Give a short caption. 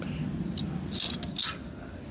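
Plastic Lego bricks being handled, with about eight sharp, separate clicks and taps of the pieces over a low rumble of handling noise.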